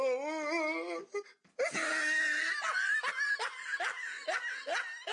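Boys laughing loudly: a long wavering laugh, then after a brief break a run of rapid, hard laughs.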